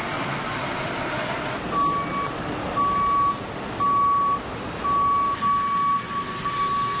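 JCB 532-70 telehandler's diesel engine running as it reverses, with its reversing alarm beeping steadily about once a second from about one and a half seconds in.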